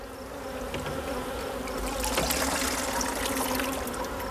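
Water poured from a plastic bottle through a cheesecloth-lined strainer into a bucket, rinsing a sample of honey bee brood. The pouring builds about half a second in and then runs steadily over a steady hum of honey bees buzzing.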